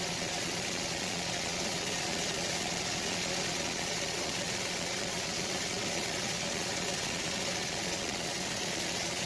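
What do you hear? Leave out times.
A circular sawmill's power engine running steadily at idle, with no cut being made.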